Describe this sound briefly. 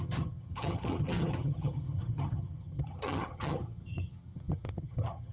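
Komatsu PC210 hydraulic excavator's diesel engine running steadily, with irregular clunks, knocks and scrapes as its bucket works a pile of broken asphalt slabs.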